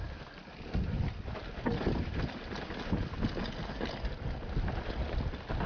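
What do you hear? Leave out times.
Wind buffeting the microphone over tyres rolling on dirt during a mountain bike descent, with frequent knocks and rattles from the bike over bumps.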